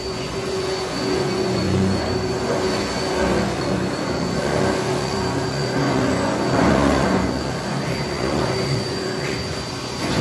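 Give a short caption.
Power drill running continuously at a steady high whine, driving a tek screw into a steel C-purlin that is too hard for the screw to bite.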